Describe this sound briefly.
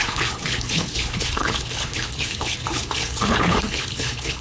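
CLR rust remover poured from a plastic jug into a plastic tub of rusty motorcycle parts.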